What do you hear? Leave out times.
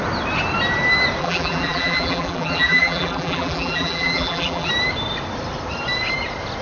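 Bald eagle giving runs of short, high chirping warning calls, repeated continuously, at an intruding eagle nearby. A steady low background rumble lies under the calls.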